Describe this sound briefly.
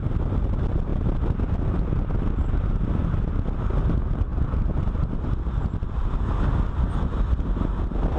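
Car engine running and road and wind noise, heard through a camera mounted on the outside of the car's door, which buffets the microphone as the car drives at speed around a circuit.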